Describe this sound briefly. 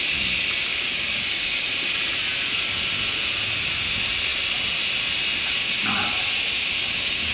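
Wild boar and piglets foraging in grass, with a few short low grunts and scattered clicks, under a steady high-pitched hiss.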